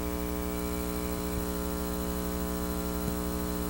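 Steady electrical mains hum: a constant low buzz with many overtones and a faint hiss, unchanging throughout.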